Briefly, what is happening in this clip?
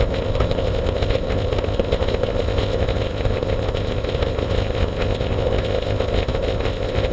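Wind rushing over the microphone of a bike-mounted action camera on a fast road-bike descent, with tyre noise from the asphalt: a loud, steady rushing noise with a deep rumble underneath.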